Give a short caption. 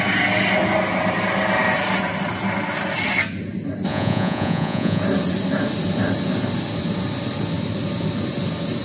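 CNC metal spinning machine at work: the spindle turns the sheet-metal blank on its mandrel while the forming roller presses along it, giving a steady hissing rush over a low hum.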